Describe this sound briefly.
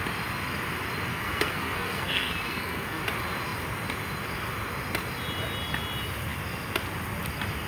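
Badminton rackets hitting a shuttlecock in a rally.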